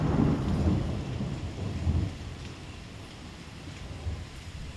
Soundscapes > Nature
Thunder & rain
Recording of a natural thunderstorm featuring distant rumbles of thunder, occasional lightning cracks, and steady rainfall. Self recorded with DJI osmo pocket 2 camera.
rainstorm, thunderstorm, lightning, weather, storm, thunder, rain, field-recording